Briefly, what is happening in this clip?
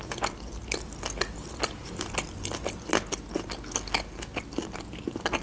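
Close-miked chewing of sushi rolls.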